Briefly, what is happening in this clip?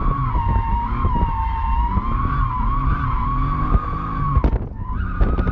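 Car tyres squealing in a long, wavering screech as a BMW slides through the corners, with its engine revving up and down underneath, heard from inside the stripped cabin.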